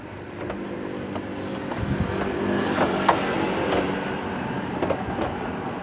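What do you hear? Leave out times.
A handful of sharp clicks and snaps, typical of the plastic latches on a screwless TV's back cover being pried loose with a homemade prying tool.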